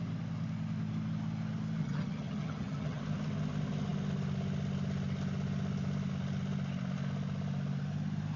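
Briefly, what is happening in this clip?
Diesel engine of a Hitachi EX33 mini excavator running steadily while it digs mud with its bucket. The note swells and eases in long stretches as the hydraulics work the arm.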